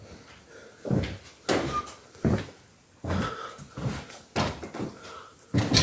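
Footsteps on bare wooden floorboards, walking at about two steps a second, starting a little under a second in.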